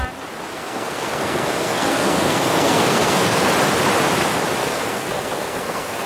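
Ocean surf: one wave's rush swells up to a peak about three seconds in and then slowly washes back and fades.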